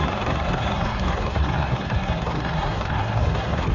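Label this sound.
tractor engine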